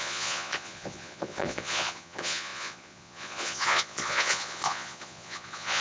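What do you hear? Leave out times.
Handling sounds of a USB cable and its plastic plugs: rustling.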